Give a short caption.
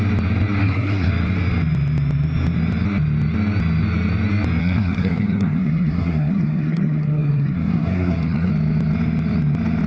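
Quad bike (ATV) engine running while riding over rough ground, its note rising and falling with the throttle.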